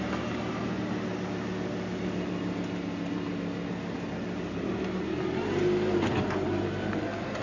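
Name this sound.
car engine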